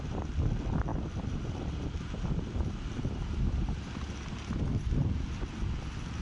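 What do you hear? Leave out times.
Motorcycle riding at speed: wind buffeting the microphone over the engine's steady hum and the tyres' road noise.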